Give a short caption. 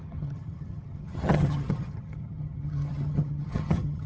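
Carpeted trunk floor panel over the spare tire being lifted and set back down.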